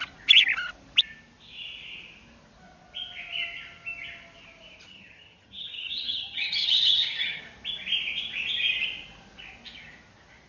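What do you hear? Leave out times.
Caged decoy red-whiskered bulbuls calling and singing.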